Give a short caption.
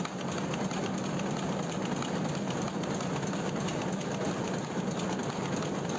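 Web-fed newspaper printing press running at speed, the paper web feeding through its rollers: a steady, loud mechanical clatter over a constant hum.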